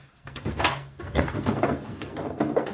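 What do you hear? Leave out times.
Kitchen cupboards and drawers being rummaged through.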